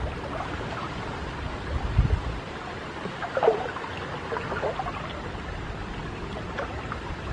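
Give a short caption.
Muddy river water sloshing and trickling around a person wading chest-deep and groping with his arms under the surface. Small splashes stand out now and then over a steady wash of water.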